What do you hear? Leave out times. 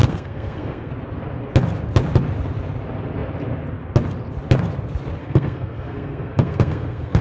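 Fireworks barrage (starmine).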